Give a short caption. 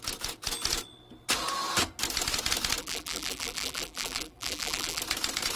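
Fast typing on a computer keyboard.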